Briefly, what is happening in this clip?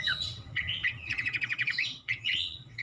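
A caged cingcoang babbler singing in bursts of quick chirps and short falling whistled note runs, with a few pauses.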